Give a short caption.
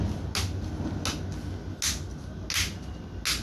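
Plastic screen bezel of an Asus X507U laptop being pressed home, its clips snapping in with sharp clicks.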